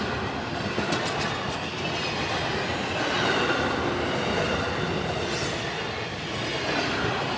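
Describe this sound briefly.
Container freight train wagons rolling past close by: a loud, steady rumble and clatter of steel wheels on the rails.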